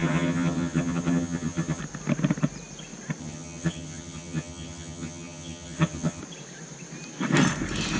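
A spinning reel on a fishing rod being cranked in, with irregular light clicks and taps from the reel and rod handling. A steady high insect drone and a few small chirps sit behind it, and a louder rushing noise comes in near the end.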